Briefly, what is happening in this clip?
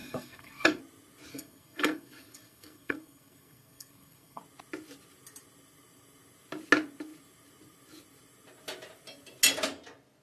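Kitchen clatter of hard objects, among them a small cast-iron pan, being handled and set down on a wooden cutting board.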